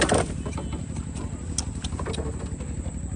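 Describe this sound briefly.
Motor scooter engine idling steadily.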